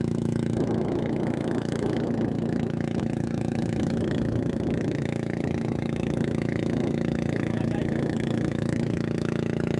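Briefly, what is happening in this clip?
Small outrigger boat's engine running at a steady speed while it tows a bamboo raft on a rope: an even, unchanging drone.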